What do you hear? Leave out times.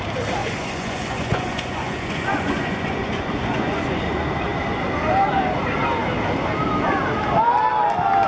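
Football players shouting and calling to each other across the pitch, several voices overlapping over a steady outdoor hiss.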